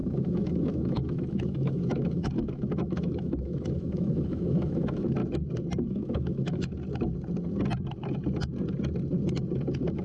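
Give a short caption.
Hailstorm with rain coming down hard: a loud, steady rush with many sharp ticks of hailstones striking close by.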